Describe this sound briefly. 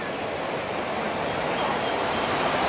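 Steady rushing outdoor noise, like wind, with no distinct bird calls, slowly growing a little louder.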